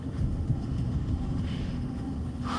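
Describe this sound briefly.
Low, uneven rumble from a handheld phone's microphone as it is carried through a room.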